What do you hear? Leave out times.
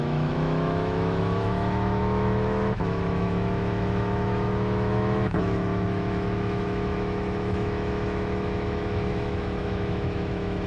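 Yamaha MT-10's crossplane inline-four (CP4) engine pulling under acceleration, its pitch rising.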